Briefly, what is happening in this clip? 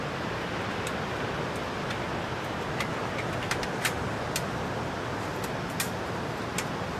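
Thin stainless-steel plates of a folding Ruetbiden Fire Crown fire pit clinking and clicking against each other as they are slotted together.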